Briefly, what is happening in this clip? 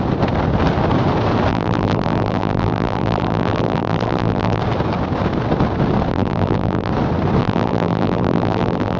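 Wind rushing over the microphone together with the steady road noise of a car driving at about 47–49 km/h, unbroken throughout.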